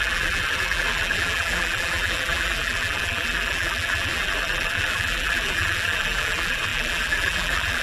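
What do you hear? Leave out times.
Weight-shift microlight trike's engine and propeller running at a steady speed, with no rise or fall in pitch.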